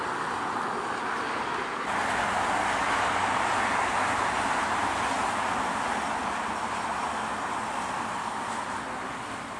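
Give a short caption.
Steady rushing noise of distant jet airliner engines at an airport, mixed with road traffic.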